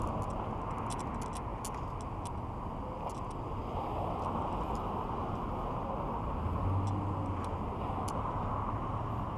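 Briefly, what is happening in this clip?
City street traffic heard from a moving bicycle: a steady rush of passing cars.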